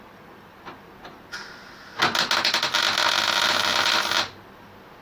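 MIG welder laying a tack weld on thin steel body panel: a faint hiss, then a dense crackling arc for about two seconds that stops abruptly.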